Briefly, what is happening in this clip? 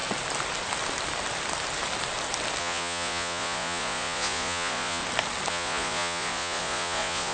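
Steady rain falling: an even hiss with scattered sharper drop impacts.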